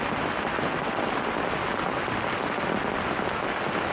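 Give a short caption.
Heavy rain falling steadily: a dense, even patter with occasional louder individual drops.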